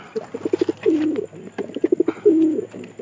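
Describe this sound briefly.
Domestic pigeons cooing in a wire-mesh loft cage.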